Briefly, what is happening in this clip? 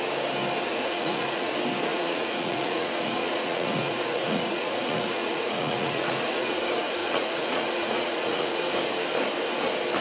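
Electric mixer running steadily at high speed, its beaters whipping cream with sugar in a bowl.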